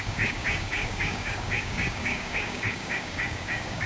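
A bird calling a rapid, regular series of short notes, about four a second, over a low steady background rumble.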